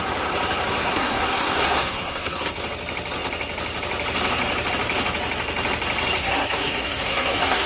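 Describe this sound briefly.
A 16 hp diesel engine running a jute fibre stripping machine, with a steady rumbling beat and a whine on top.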